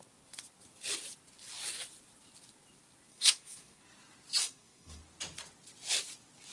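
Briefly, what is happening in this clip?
White athletic tape being pulled off the roll and wrapped around an ankle: a string of irregular short rips and crackles, some sharp and quick, others softer and drawn out.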